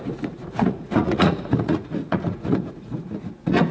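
Plastic under-hood fuse box cover of a 2012 Chevrolet Silverado being unclipped and lifted off: a run of irregular sharp plastic clicks and knocks as the latches release and the cover rubs free.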